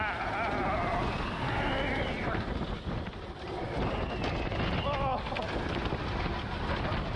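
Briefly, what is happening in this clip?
Mammut wooden roller coaster's train running at speed over its wooden track, heard from on board as a loud, steady rumble with heavy wind noise on the microphone.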